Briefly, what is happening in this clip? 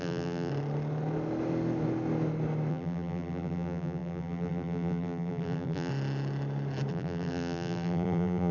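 Triumph Tiger 800's three-cylinder engine running under way, its pitch stepping up and down again and again with the throttle and gears. Brief rushes of hiss come and go several times over it.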